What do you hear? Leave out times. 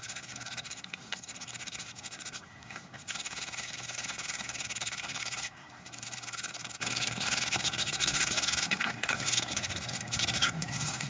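A small metal ring being sanded by hand with a piece of abrasive, scratchy rubbing strokes in stretches with short pauses.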